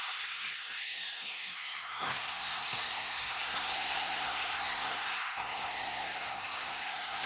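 Mushrooms and vegetables sizzling steadily in oil in a frying pan as they are stir-fried, with a few faint knocks of the spatula.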